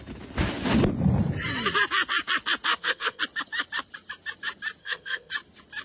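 A loud crash about a second in as a man belly-flops onto a plastic sled on ice, followed by an onlooker laughing in a long, high-pitched cackle of about six bursts a second that gradually fades.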